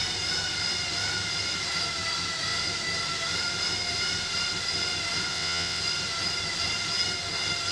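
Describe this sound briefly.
Bicycle rollers spinning under a road bike's tyres while the rider pedals: a steady whirring whine with several pitched tones that dips slightly in pitch now and then as the pedalling speed changes.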